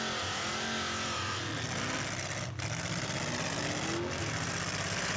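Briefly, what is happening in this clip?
Small pickup truck's engine, exhausted through stacks out of the hood, revving hard as it churns through deep mud, its pitch rising and falling again and again with brief breaks in the sound.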